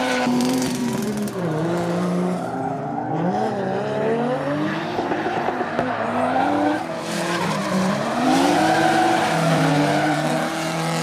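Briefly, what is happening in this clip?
Drift cars sliding with tyres squealing, their engines revving up and falling back again and again through the slides.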